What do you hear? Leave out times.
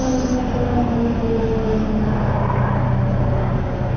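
Berlin S-Bahn electric train arriving on the neighbouring track. It rumbles past as it slows, its motors whining in tones that fall slowly in pitch as it brakes.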